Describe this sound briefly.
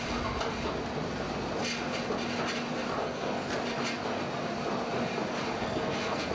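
Heavy machinery running steadily.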